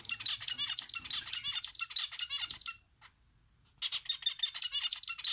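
Zebra finches chirping: a quick, dense run of short high calls that stops for about a second just after the middle, then starts again.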